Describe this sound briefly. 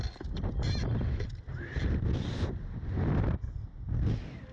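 Wind rushing over the onboard microphone of a SlingShot reverse-bungee ride's capsule as it swings, coming in repeated surges.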